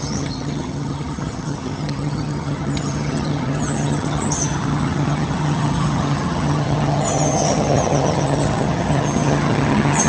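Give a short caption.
Small birds chirping in short, high, repeated calls.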